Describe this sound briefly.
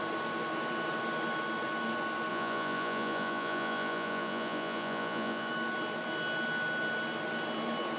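Pipe coating and curing system running.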